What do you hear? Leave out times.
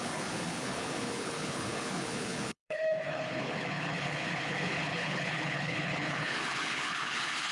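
Bulleid light pacific steam locomotive 34092 standing at the platform and hissing steam.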